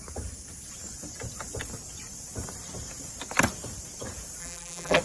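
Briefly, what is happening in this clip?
Footsteps on the wooden plank deck of a suspension bridge.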